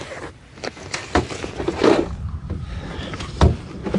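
A few scattered knocks and clicks from gear and hands moving against a small boat while a fishing rod is handled, over a quiet background.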